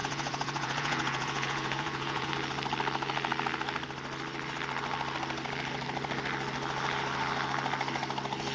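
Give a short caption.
Robinson R44 Raven II helicopter running on the ground, its Lycoming IO-540 six-cylinder engine and rotor making a loud, steady hum.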